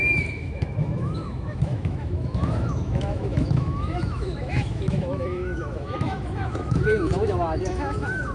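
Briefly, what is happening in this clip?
Volleyball being struck and bouncing on a hard outdoor court.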